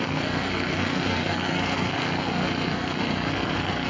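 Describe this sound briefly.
Vehicle engine running steadily while under way across snow, with wind rushing hard on the microphone.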